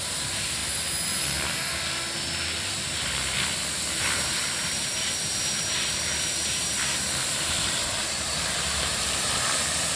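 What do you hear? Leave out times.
Model turbine engine of a giant-scale RC Bell AH-1 Cobra helicopter running on the ground. Its high whine climbs slowly in pitch and grows gradually louder as the engine spools up.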